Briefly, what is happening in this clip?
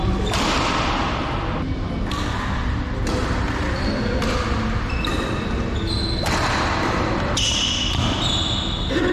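Badminton doubles rally in a large echoing hall: rackets striking the shuttlecock and feet thudding on the court, with short high squeaks from players' shoes, over a steady low background noise.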